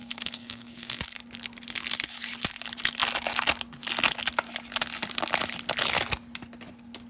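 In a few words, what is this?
cellophane wrapper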